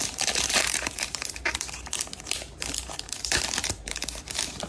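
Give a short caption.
Topps Chrome trading-card pack wrappers being torn open and crinkled, in about four bouts of crackling separated by short pauses.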